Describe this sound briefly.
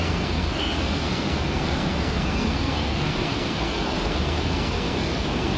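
Rain-swollen river rushing steadily under a bridge, a continuous heavy water noise, with a low rumble underneath that rises and falls.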